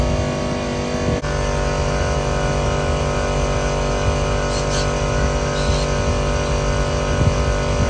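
Copeland scroll compressor of an Actron Air package air conditioner running steadily under load, a constant hum of several steady tones over a mechanical rush. A few light knocks near the start, and a brief break just under one and a half seconds in.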